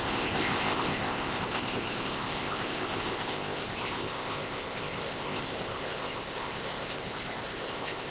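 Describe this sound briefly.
Muddy floodwater rushing through a village street: a loud, steady rushing noise.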